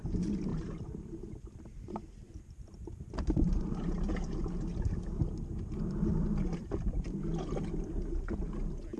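Wind rumbling on the microphone and water lapping against a kayak's hull, growing louder about three seconds in, with a few light knocks.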